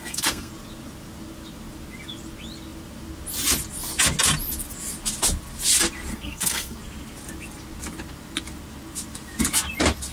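Clicks and rustles of wires and small connectors being handled on an electrical control panel during wiring: two sharp clicks at the start, a run of clicks and rustling a few seconds in, and a few more clicks near the end.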